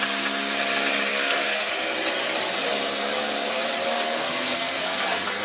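A small engine running steadily, its pitch wavering slightly, over a steady hiss.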